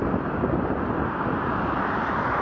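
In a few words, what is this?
wind noise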